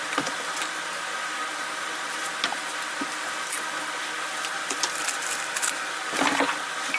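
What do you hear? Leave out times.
Unboxing noises: cardboard packaging and scooter parts being handled and pulled from the box.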